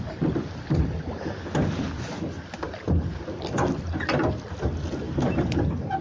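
Water lapping and splashing against the side of a small boat on a river, with irregular sharp knocks about once a second.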